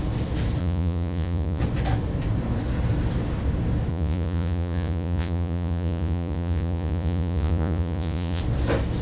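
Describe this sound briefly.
KTX high-speed train running, heard inside the passenger cabin as a steady low rumble, with scattered faint clicks and rattles.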